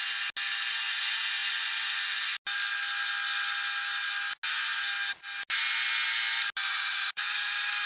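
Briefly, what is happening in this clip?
A faint steady hum with a few light clicks from the idle lathe.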